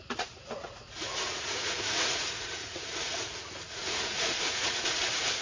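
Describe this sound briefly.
A few sharp knocks of wood against bamboo.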